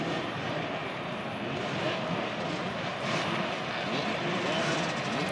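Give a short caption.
A crowd of off-road dirt-bike engines running together on a start line, with throttles blipped and overlapping.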